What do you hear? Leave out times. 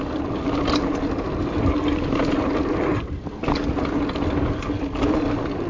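A 2019 Trek Roscoe 8 hardtail mountain bike rolling fast down a dirt singletrack. It makes a steady whirring hum with a constant low rumble of wind on a chest-mounted camera, and scattered knocks and rattles as it goes over roots and bumps.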